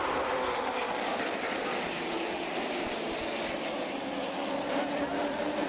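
A pack of stock cars running at racing speed around a short oval, their engines a loud, steady blended drone whose pitch sags slightly midway and climbs again near the end.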